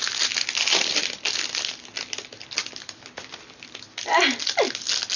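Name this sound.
plastic wrapper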